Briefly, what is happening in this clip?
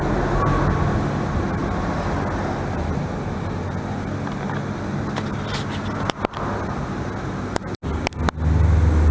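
Steady background noise of passing road traffic and room hum in an open-fronted restaurant.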